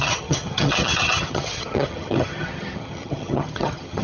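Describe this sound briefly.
Knocks and clatter of things being moved and set down on a wooden floor.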